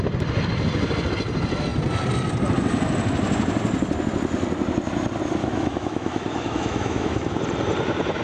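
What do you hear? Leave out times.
Boeing CH-47 Chinook tandem-rotor helicopter flying low and close, its two rotors beating rapidly, with a high turbine whine from its twin turboshaft engines that slowly falls in pitch.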